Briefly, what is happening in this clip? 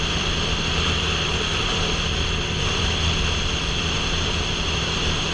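Motorcycle cruising at steady highway speed: an even engine drone under a constant rush of wind over the helmet-mounted camera.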